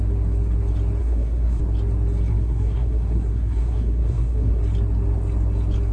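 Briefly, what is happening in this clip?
Steady low hum of aquarium pump equipment running, with a few faint ticks.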